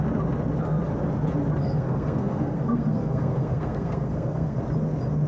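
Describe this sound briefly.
Tram running along the track, heard from inside the driver's cab: a steady low hum with a rumble, and no sudden events.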